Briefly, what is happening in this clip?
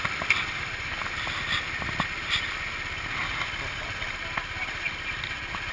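Motor scooter idling at a standstill, a steady low rumble mixed with wind noise on the microphone and a few light clicks.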